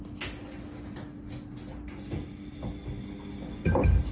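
A cat's paws stepping on a stainless-steel cooker hood: a few light taps, then a louder double knock about four seconds in.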